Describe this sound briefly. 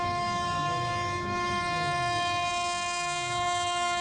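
WAP-5 electric locomotive sounding its horn in two long blasts.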